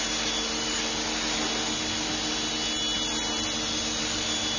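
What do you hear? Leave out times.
Pressure washer spraying water over a pickup's bodywork, a steady hiss of the jet.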